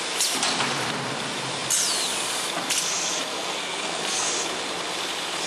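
Drop-type case packing machine for 5-litre oil jugs running on its conveyor line: a steady mechanical din, with a few sharp clacks and short hisses of air from its pneumatics.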